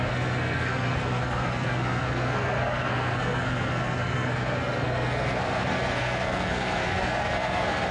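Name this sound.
gas fire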